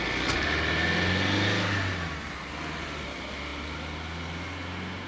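Van engine pulling away and accelerating past close by, loudest in the first two seconds, then quieter as the van drives off down the street.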